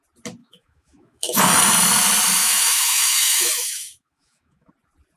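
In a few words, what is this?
food chopper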